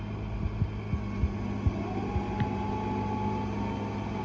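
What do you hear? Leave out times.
Flatbed tow truck's engine running steadily while its winch pulls a car up the tilted bed.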